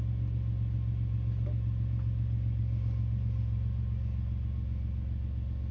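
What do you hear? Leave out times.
Van engine running with a steady low drone while the van is driven slowly, heard from inside the cab with the driver's seat out and the floor stripped to bare metal.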